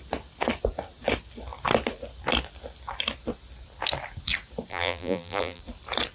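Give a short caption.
Close-miked crunching and chewing of a flaky, crisp pastry.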